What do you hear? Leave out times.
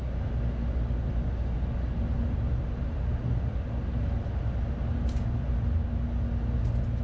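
A Tokaido Shinkansen train pulling away from the station and gathering speed, heard inside the passenger cabin: a steady low rumble of the running train, with a faint tone that rises in pitch as it accelerates.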